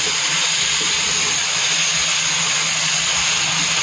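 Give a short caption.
Meat frying in oil in an aluminium wok, sizzling steadily as it is stirred with a wooden spoon, with a few sharp knocks of the spoon against the pan.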